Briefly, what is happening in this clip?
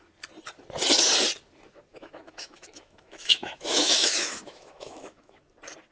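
Close-up eating sounds.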